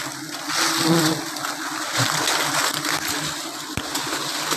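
A swarm of giant honey bees (Apis dorsata) buzzing steadily, stirred up and defending their nest. Cloth rustles and scrapes close to the microphone.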